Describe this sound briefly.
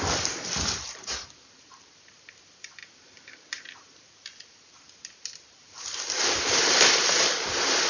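Dry rolled oats rustling and crackling as they are handled by hand, in two spells, with light ticks of flakes dropping onto the inked collagraph plate in between.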